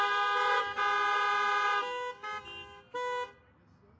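Several car horns honking together as a cheer of praise, a long overlapping blast of steady tones that breaks off about two seconds in into a few short toots, the last stopping about three and a half seconds in.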